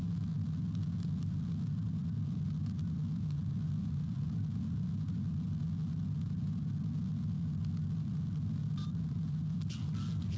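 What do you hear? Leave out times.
Police patrol car driving flat out at over 100 mph: a steady drone of engine, road and wind noise.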